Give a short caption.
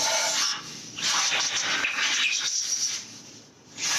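Compressed air blowing out a freshly HeliCoiled bolt hole in an engine block, in repeated short hissing bursts.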